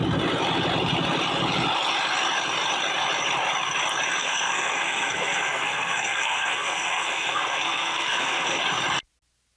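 Wooden river fishing boat under way: a steady rush of water along the hull mixed with the boat's engine running. It cuts off suddenly near the end.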